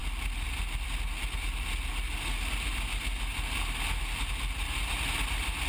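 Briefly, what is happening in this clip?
Cessna 180 floatplane's piston engine and propeller running steadily: an even, loud noise with a low hum beneath and a strong hiss, holding constant with no change in power.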